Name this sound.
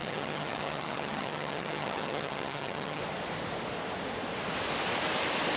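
rushing water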